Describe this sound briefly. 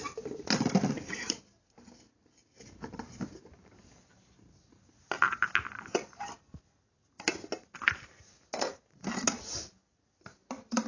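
Stainless steel mixer-grinder jars and their plastic lids knocking and clinking against each other as they are handled, in several short clusters with pauses between.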